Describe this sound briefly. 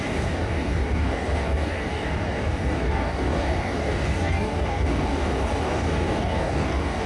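E233-series electric train running past a station platform.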